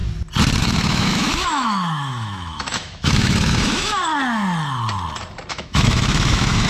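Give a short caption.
A 1-inch-drive pneumatic impact wrench hammers on the track bolts of a Caterpillar D10R dozer in three bursts, loosening them. Each burst ends in a falling whine as the air motor spins down.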